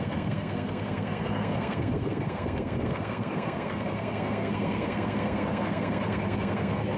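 Two-wheel hand tractor's engine running at a steady pace as it churns a flooded rice paddy, a low even drone that fades out near the end.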